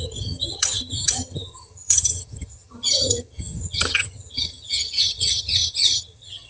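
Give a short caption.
Sharp little clicks and taps of steel E-clip circlips being pried off the shoe pivot pins of a Hero Pleasure scooter's centrifugal clutch with a small screwdriver, with knocks from handling the clutch assembly. Birds chirp in the background.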